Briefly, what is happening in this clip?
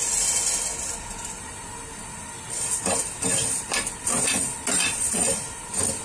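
Cooking sounds at a pan or pot: a cluster of utensil clinks and knocks, two more knocks a little later.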